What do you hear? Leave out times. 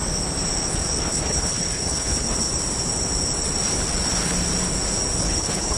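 Insects trilling steadily in a wet swamp at dusk: two continuous high-pitched tones, one above the other, over a faint low background hiss.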